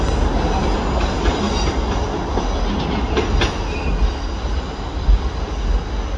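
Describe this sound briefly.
Class 156 diesel multiple unit pulling away over curved track and points. Its engines run and its wheels rumble, with a few sharp clicks over the rail joints and a faint high squeal from the wheels on the curve. The sound slowly fades as it recedes.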